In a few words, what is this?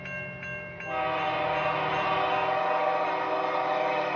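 train horn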